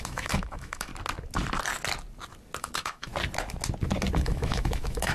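Shell of a raw soy-sauce-marinated swimming crab (watari-gani) being pried apart by hand: the belly flap and top shell pulled away in a close, quick run of cracks, crackles and wet tearing, with a few sharper snaps.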